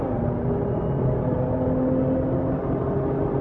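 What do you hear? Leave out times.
BMW M2's turbocharged 3.0-litre straight-six heard from inside the cabin while being driven hard on track: the revs climb steadily under acceleration several times and fall away sharply at gear changes and under braking.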